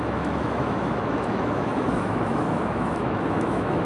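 Steady road and engine noise of a moving car, heard from inside the cabin while driving through a road tunnel, with a low rumble and no sudden events.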